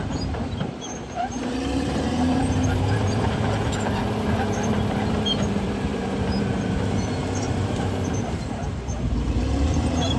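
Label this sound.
bulldozer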